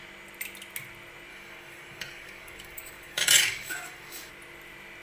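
Steel ladle stirring potato curry in a metal kadhai: a few light clinks of ladle on pan, and one louder, short clatter about three and a half seconds in.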